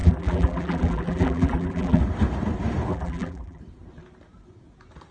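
Front-loading washing machine on a delicates cycle, its drum turning and sloshing the wet clothes with irregular soft knocks, then stopping about three and a half seconds in.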